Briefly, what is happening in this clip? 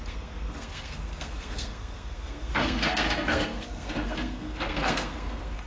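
Steady low engine rumble, broken by about a dozen sudden clanks and bangs of scrap steel, several of them heavy.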